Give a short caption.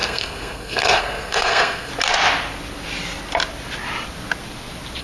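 Sharp knocks on a failing handheld LED work light, struck to get it to light.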